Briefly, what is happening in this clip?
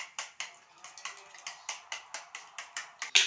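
Spoon beating raw eggs in a small steel bowl.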